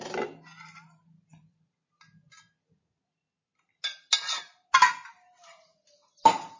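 Wooden spatula stirring and scraping roasted gram flour mixed with sugar syrup against the bottom of a pan. A run of stirring for about a second and a half, a pause, then three sharp scrapes in the second half.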